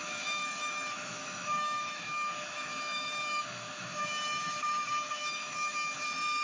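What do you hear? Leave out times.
CNC router spindle carving a relief pattern into a wooden panel: a steady high-pitched whine over the hiss of the cutter chipping away wood, the loudness wavering as the bit moves through the cut.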